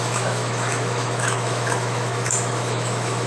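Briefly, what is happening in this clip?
Person chewing food close to the microphone.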